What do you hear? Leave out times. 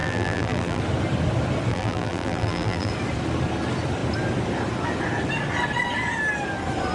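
Boeing 777-300ER jet airliner landing and rolling out on the runway: a steady rumble of its GE90 engines and rushing air.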